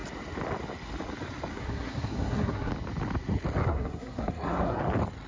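Motorcycle riding at road speed, its engine rumble mixed with wind buffeting the microphone, the gusts growing louder through the second half.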